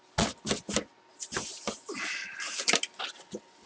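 Cardboard collectibles box being opened by hand: several short knocks and scrapes of the cardboard, then about a second of rustling as the lid comes off.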